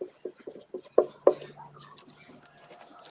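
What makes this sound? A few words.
squeegee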